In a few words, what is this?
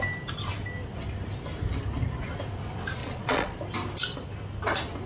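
dishes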